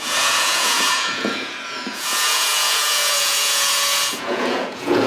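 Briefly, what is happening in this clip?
Wood-floor work with hand and power tools. First a quick run of sharp taps and scraping as a chisel cuts into the wooden floor.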